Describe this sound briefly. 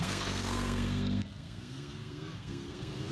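Enduro dirt bikes riding past on a gravel track, their engines repeatedly revving up and easing off.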